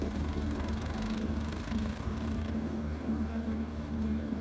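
Diesel engines of a Swaraj 963 FE and an HMT 5911 tractor running steadily under load, chained back to back and pulling against each other in a tug-of-war.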